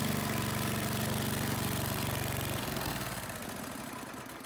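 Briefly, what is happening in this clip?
Tecumseh single-cylinder engine on a log splitter running steadily, back in running order after more than 12 years unused, with its carburetor cleaned.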